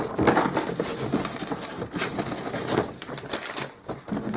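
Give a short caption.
Plastic packaging crinkling and rustling as it is handled, in irregular bursts.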